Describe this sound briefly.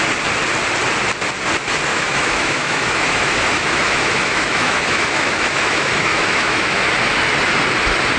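Heavy rain pouring steadily onto a flooded paved lane, with rainwater streaming across the ground.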